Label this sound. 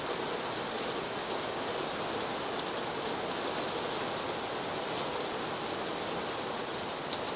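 rain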